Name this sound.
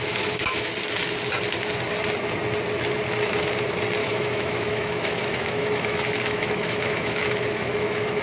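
stir-frying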